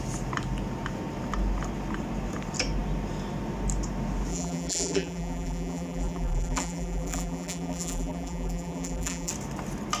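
Scattered small clicks and taps of hands and a screwdriver working the metal and plastic parts of an Epson LQ-310 dot-matrix printer as its print head is unclipped and lifted off the carriage, with a sharper click about four and a half seconds in.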